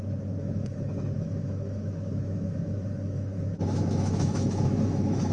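Steady running noise of an Indian passenger train, heard from inside the carriage. About three and a half seconds in, the sound cuts to a louder, hissier stretch.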